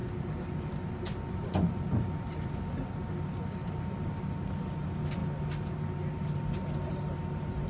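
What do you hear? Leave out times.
Steady hum inside a jet airliner's cabin as it taxis.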